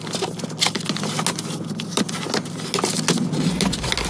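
Sheets of tea- and coffee-aged paper handled, folded and pressed flat by hand: faint paper rustling broken by several sharp paper snaps and taps.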